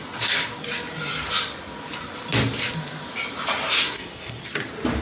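Metal tool parts handled on a workbench: a series of irregular clinks and knocks, the loudest about two seconds in, as the homemade screw-type bearing puller is picked up and moved.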